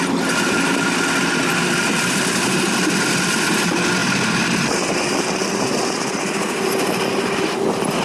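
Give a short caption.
Heavy earthmoving machinery's diesel engine running steadily, its pitch shifting as it works.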